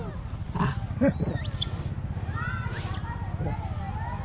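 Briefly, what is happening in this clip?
Young macaques giving short, arching coo and squeak calls again and again.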